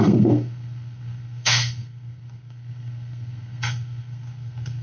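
Metal tweezers clicking against a loose screw and the plastic housing of a small dash cam while prying the screw out: one sharp click about one and a half seconds in, a smaller one near four seconds and a faint tick near the end, over a steady low hum.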